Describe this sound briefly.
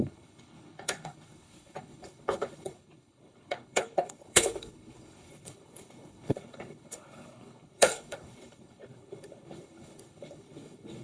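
Screwdriver turning out screws from the rusted steel frame of a book-binding machine: runs of rapid fine metallic ticking, broken by a few sharp metal clinks and knocks.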